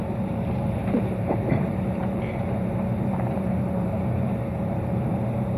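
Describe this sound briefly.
Moving train heard from inside the carriage: a steady low rumble of running on the rails, with a faint steady hum above it.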